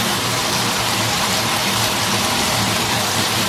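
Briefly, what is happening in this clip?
Quartered tomatoes sizzling in hot oil in a frying pan, a steady hiss.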